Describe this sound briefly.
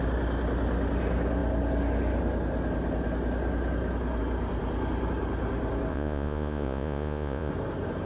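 Peterbilt semi truck's diesel engine running at low idle with a steady low rumble while the truck creeps slowly forward.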